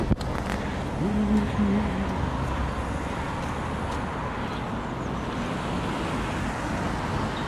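Steady road traffic noise from a nearby street, heard while walking, with a few loud knocks on the phone's microphone at the very start.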